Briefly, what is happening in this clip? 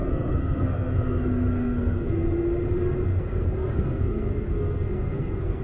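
Guangzhou Huangpu Line 1 tram running: a steady low rumble of wheels on rail, with an electric whine from the tram's drive that slowly glides up and down in pitch.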